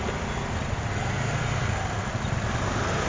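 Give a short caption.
A motorcycle riding in slow, congested city traffic.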